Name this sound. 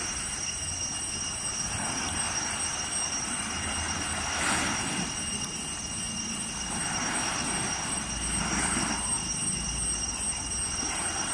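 waves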